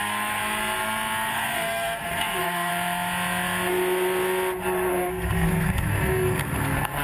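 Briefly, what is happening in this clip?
Spec Miata race car's four-cylinder engine running hard on track, its pitch climbing in stretches and holding steady in others.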